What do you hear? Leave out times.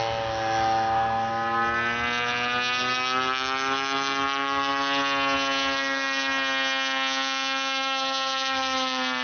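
Gee Bee RC model airplane's engine and propeller buzzing in flight, its pitch sliding slowly up and down several times as the plane flies past and turns.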